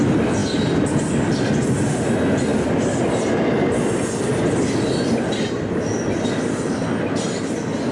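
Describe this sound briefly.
Double-stack intermodal container well cars rolling past at track speed: a steady rumble of steel wheels on rail.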